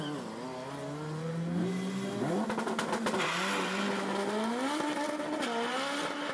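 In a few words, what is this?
race car engine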